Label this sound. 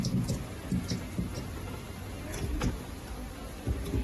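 clicking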